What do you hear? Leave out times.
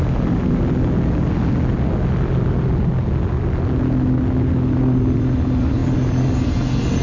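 Single-engine propeller plane's engine and propeller running with a steady drone, with wind rushing past the open jump door.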